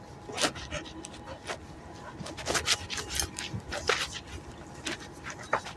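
A dog's faint, short, irregular breathing noises, with scattered soft clicks and scuffs.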